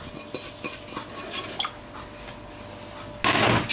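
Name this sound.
cooking pot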